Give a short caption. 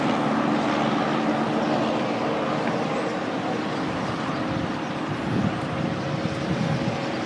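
Road traffic: a vehicle engine humming steadily with the rush of tyres and air, slowly getting quieter.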